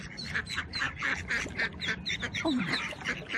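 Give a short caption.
Mallard ducklings peeping over and over in quick succession, with a duck quacking among them.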